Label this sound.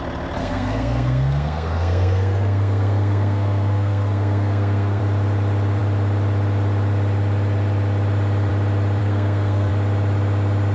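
diesel engine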